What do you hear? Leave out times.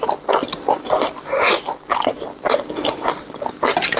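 A person eating rice and chicken by hand and chewing with his mouth open, giving a dense, irregular run of short wet smacks and crunches.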